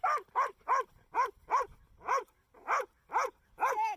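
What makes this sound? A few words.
dog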